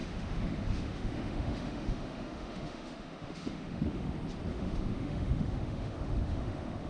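Waves breaking and washing up a shingle beach, with wind buffeting the microphone in a steady low rumble.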